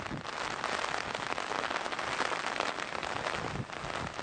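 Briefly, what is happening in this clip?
Heavy rain falling steadily, drops striking an umbrella close overhead in a dense crackle, with rain hissing on wet pavement behind it.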